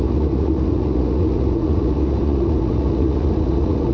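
Airliner cabin noise of an Airbus A330-200 with Rolls-Royce Trent 700 engines at cruise: a steady low rumble of airflow and engines, with a faint hum, unchanging throughout.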